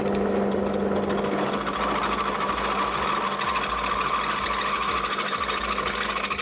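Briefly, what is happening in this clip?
Drill press running at about 830 rpm, a 9.5 mm bit opening out a 9 mm hole in an aluminium power block. Steady motor hum.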